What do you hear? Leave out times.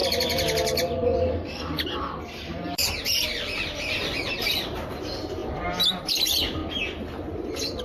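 A flock of lovebirds, Fischer's lovebirds among them, chattering constantly with shrill, rapid chirps and harsh squawks, a few squawks standing out louder.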